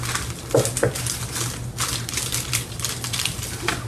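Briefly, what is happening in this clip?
Dry cake mix being poured from its bag into a plastic blender jar: faint crinkling of the bag and soft ticks and patters of the powder.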